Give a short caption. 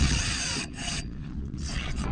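A fishing reel's drag buzzing steadily as a hooked tarpon runs and pulls line off it, with short breaks and over wind and water noise.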